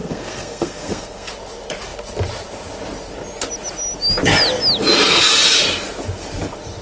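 Bedding rustling as a sleeper rolls over on the bed, a swell about a second long two-thirds of the way in. It is led by a knock and a few quick high squeaks.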